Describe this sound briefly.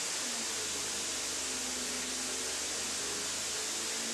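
Supercharged small-block V8 on an engine dyno, running loud. Its pitch dips and climbs again.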